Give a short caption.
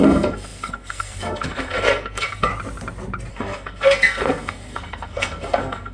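Plastic refrigerator shelves and trays being handled and dried with a cloth at a dish rack.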